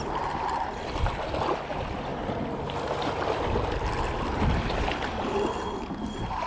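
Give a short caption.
Small waves lapping and sloshing against shoreline rocks, a steady rush of water, with a low rumble of wind on the microphone.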